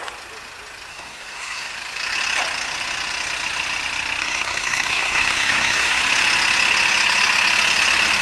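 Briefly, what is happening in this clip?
Star/MAN 12.185 fire engine driving past.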